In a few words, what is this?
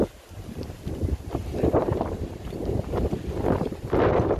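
wind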